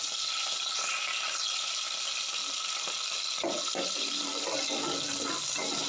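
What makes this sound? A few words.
frying food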